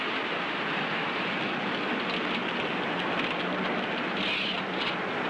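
Steady noisy rush of a car driving along a street and pulling in at the curb.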